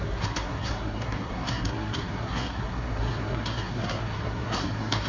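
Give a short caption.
Large floor fan running with a steady hum and rush of air, with scattered light taps over it.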